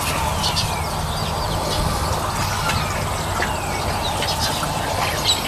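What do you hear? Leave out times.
Six-week-old Thai Ridgeback puppies playing, giving short high squeaks and yips throughout over a steady low rumble.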